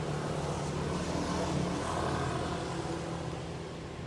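A passing engine: a steady low drone that builds to its loudest about two seconds in, then fades.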